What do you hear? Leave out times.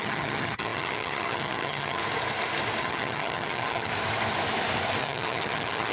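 Minced meat, diced potatoes and carrots simmering in broth in a wok: a steady, even bubbling.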